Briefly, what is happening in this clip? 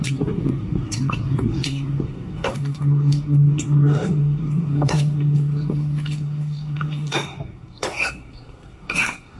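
A metal spoon clinking now and then against a ceramic plate and soup bowl during a meal, with soft chewing and sipping of broth between the clinks.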